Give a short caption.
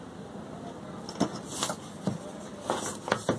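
Handling sounds while drafting a paper pattern: paper rustling and a tape measure and steel ruler being laid and shifted on the sheet, with a pen marking.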